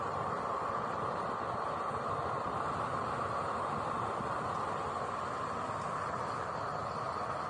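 Improvised oil-burning stove running on forced air from its electric blower: a steady, even rushing of the fan-blown flame at the pipe burner.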